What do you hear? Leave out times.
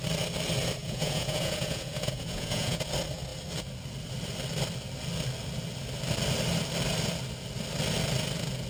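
Light training helicopter's engine and main rotor running steadily, heard from inside the cockpit, with a strong low drone and a regular pulsing beat.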